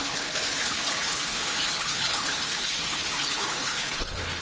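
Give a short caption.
Allia toilet flushed with its Geberit push button.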